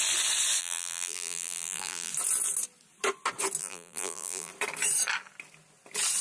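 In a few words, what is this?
frying food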